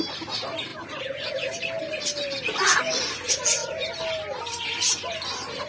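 Aviary finches chirping, with many short high calls, over a low, drawn-out cooing call that comes a few times, each lasting a second or more.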